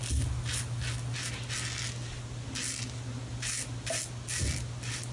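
Double-edge safety razor with a Gillette 7 O'Clock Sharp Edge blade scraping through lathered stubble on the neck: several short, faint scratchy strokes.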